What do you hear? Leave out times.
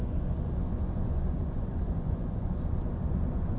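Moving bus heard from inside the cabin: a steady rumble of engine and road noise.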